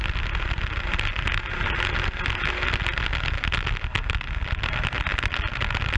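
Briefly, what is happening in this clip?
Racing kart engine at speed, its pitch rising and falling as it is driven through the corners, half buried under heavy wind noise on the onboard microphone.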